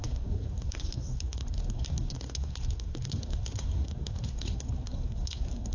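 Hot oil in a wok crackling and popping irregularly as small seeds fry in it, over a steady low hum.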